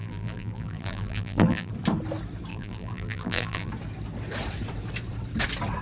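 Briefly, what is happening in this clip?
Water lapping and trickling against the hull of a wooden outrigger boat, over a steady low hum, with scattered sharp knocks and splashes as a fishing handline is worked over the side.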